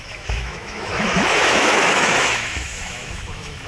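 A small wave washing up onto a sandy beach, swelling and then fading away over about two seconds.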